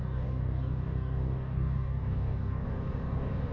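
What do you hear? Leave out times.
Caterpillar C15 diesel of a Peterbilt 379 running at low revs, heard from inside the cab as the rig creeps forward.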